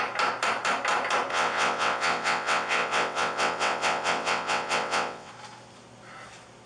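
Hammer tapping rapidly on a length of pipe slid over a rear-tine tiller's tine shaft, driving a new oil seal square into its housing. About five even taps a second for some five seconds, then the tapping stops.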